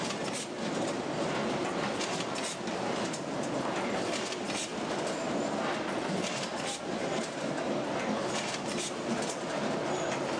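C-Pack VAC 929 net-bagging machine and its conveyor running: a continuous mechanical clatter with frequent sharp clicks.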